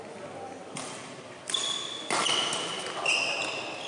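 Badminton rally in a hall: several sharp racket strikes on the shuttlecock, the loudest a little over two seconds in, with high squeaks of shoes on the court between them.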